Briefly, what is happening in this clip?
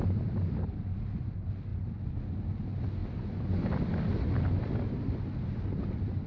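Airflow buffeting the camera microphone in paragliding flight.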